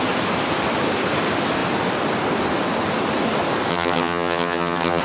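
Water rushing steadily down a small waterfall cascading over rocks, an even rush that doesn't change.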